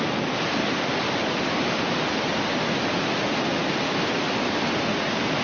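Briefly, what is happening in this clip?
Mountain creek whitewater and a waterfall rushing steadily over boulders.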